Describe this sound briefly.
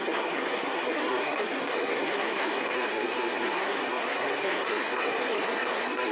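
Electric-locomotive-hauled passenger train of Corail coaches running past close by.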